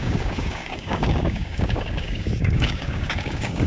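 Mountain bike rattling and knocking over a rough dirt trail, with wind buffeting the microphone in a steady low rumble.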